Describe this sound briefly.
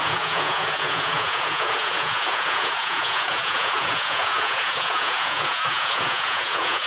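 Steady, loud rain falling on wet, puddled ground, an even hiss that doesn't let up.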